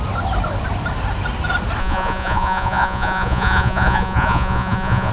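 Chickens clucking: a run of short, quickly repeated clucks. A low steady hum comes in about two and a half seconds in.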